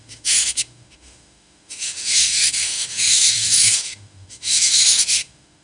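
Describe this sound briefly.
Black felt-tip marker drawn across paper.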